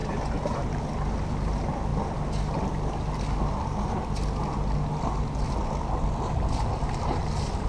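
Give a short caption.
Narrowboat's diesel engine running steadily as the boat moves slowly ahead, a low even hum.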